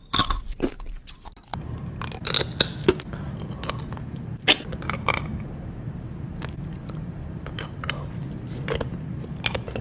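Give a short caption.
Rock candy on sticks being bitten and chewed close to the microphone: sharp crunches and crackles of the sugar crystals breaking between the teeth.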